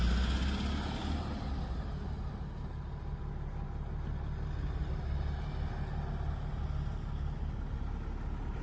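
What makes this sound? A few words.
airliner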